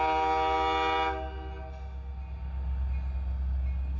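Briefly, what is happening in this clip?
Union Pacific freight locomotive's multi-note air horn blowing a series of blasts as the train approaches: a long one, a short one, a long held one.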